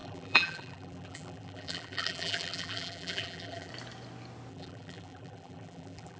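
A glass clinks sharply about half a second in, then ice cubes clink and rattle in a glass of iced drink for a second or so, from about two seconds in.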